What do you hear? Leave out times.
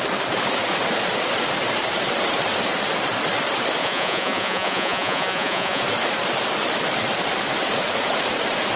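Steady rushing noise like running water, even and unchanging, with no pitch or rhythm.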